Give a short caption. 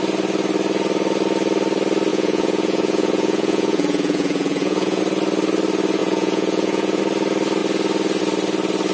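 Homemade table saw running steadily as mahogany boards are fed through its circular blade, the blade's cutting noise over the hum of the drive.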